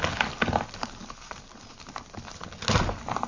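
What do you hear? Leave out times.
Lumps of purple reformed gym chalk being crushed and crumbled between the fingers, the pieces and powder falling back onto the pile.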